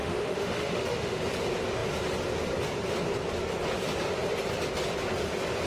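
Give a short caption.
Vintage IRT Low-V subway car running on the rails, heard from inside the car: loud, steady running noise with a constant hum and a light clatter from the wheels.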